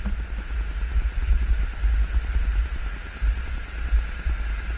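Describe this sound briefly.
Wind buffeting the microphone of a moving camera: an uneven low rumble throughout, with a faint steady hiss above it.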